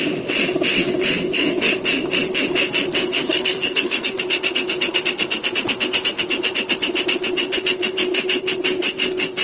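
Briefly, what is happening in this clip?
Exhaust beats of a live-steam, 1:20.3-scale model of a K-36 narrow-gauge steam locomotive, chuffing evenly.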